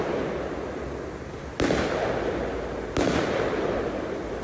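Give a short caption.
Aerial fireworks bursting.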